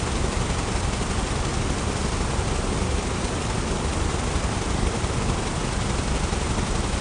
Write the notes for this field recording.
verschiedene wassergeräusche und verkehrsrauschen, etwas windpoppen, am nachmittag, soundmap nrw, project: social ambiences/ listen to the people - in & outdoor nearfield recordings